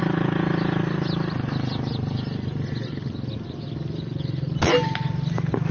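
A single shot from a P10 PCP air gun: one sharp crack about four and a half seconds in, followed by a short ring and a faint click. A low steady hum sits underneath.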